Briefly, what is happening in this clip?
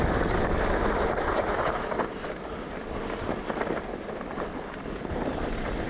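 Mountain bike running down a dirt singletrack: wind rushing over the microphone, tyres rolling on dirt, and the bike chattering over bumps.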